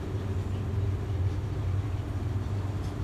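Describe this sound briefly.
Low, steady mechanical hum with a few faint steady tones above it.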